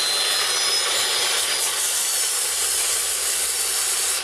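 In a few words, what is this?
angle grinder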